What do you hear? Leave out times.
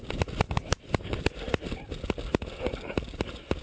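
Camera handling noise while its carrier runs across grass and a gravel path: many irregular clicks and knocks over a steady rumble of wind on the microphone.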